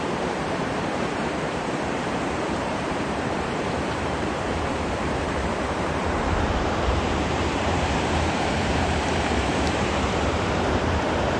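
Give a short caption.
Steady rush of a flowing river running over rocks.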